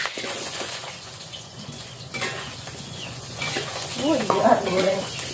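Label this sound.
frying food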